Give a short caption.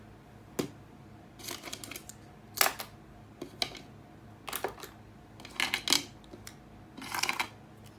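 A series of short, sharp clicks and clattery taps, about a dozen spread irregularly, over a faint steady hum.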